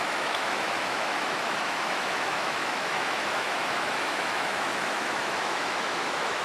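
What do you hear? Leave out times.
Flood-swollen mountain stream rushing over boulders: a loud, steady rush of fast water, running high in spate after heavy rain.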